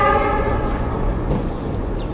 Berlin: Vermessungspunkt Maybachufer / Bürknerstraße - Klangvermessung Kreuzkölln ::: 03.02.2012 ::: 10:30